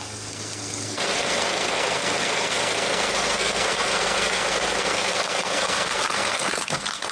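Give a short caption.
Plastic toy vehicles cracking and snapping as a car tyre rolls over and crushes them, several separate crushes, over a car engine idling.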